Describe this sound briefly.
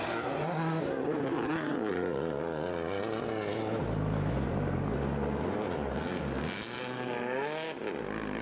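Hyundai i20 WRC rally car's turbocharged 1.6-litre four-cylinder engine at full throttle.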